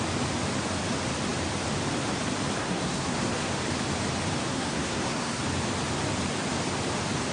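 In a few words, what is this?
stream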